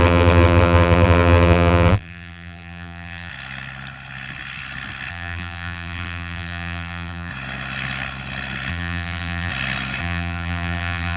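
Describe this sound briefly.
International 844S tractor's four-cylinder diesel engine running under load while pulling a harrow, growing louder as the tractor approaches.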